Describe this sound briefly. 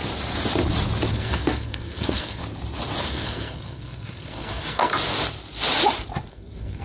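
Kitchen handling sounds: scattered clinks and knocks of a ladle, pot and dishes, with some crinkling.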